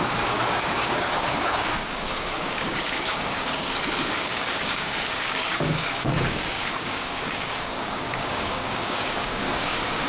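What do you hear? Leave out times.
Steady rushing and splashing of water pouring from a pipe into an eel holding tank, with eels splashing as they are netted.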